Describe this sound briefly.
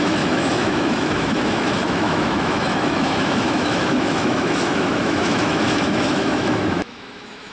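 Freight train of covered sliding-wall wagons rolling past, a loud steady rumble of wheels on rail with many light clicks.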